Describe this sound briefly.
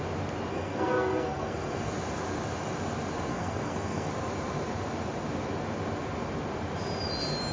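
Amtrak Superliner bilevel passenger cars rolling past close by: a steady rumble of steel wheels on rail.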